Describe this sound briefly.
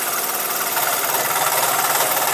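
Scroll saw running and cutting through a wooden intarsia piece as it is fed into the blade.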